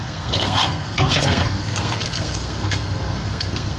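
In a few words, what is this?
deep frying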